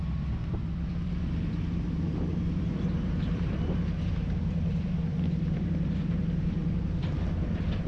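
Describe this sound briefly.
An off-road truck's engine runs steadily at low revs while driving and towing a loaded trailer. The sound changes abruptly a few times.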